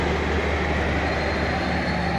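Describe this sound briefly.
Passenger train coaches rolling past as the train pulls out of the station: a steady rumble of wheels on rail with a few short, high squeals.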